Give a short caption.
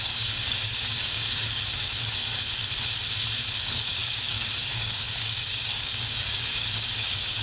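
Motorcycle engine running steadily while riding at road speed, with wind rushing past the bike.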